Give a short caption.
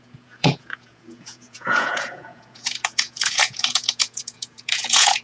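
Hands opening a trading card pack and handling the cards. A few single clicks come first.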